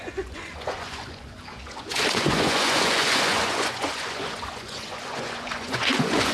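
A person in a life jacket plunging into a swimming pool: one big splash about one and a half seconds in, then water sloshing and churning that dies away over a few seconds.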